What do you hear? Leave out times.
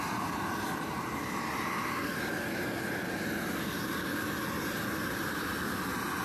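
Gas-fired shrink-wrap heat gun with a wire safety guard, its flame burning with a steady, even rush of noise as it heats the plastic shrink film around the base of a pallet to make it shrink.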